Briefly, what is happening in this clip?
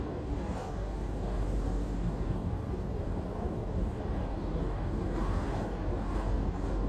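Steady engine and road rumble heard inside the cab of a Hino Profia semi-trailer tractor on the move, with a few light knocks.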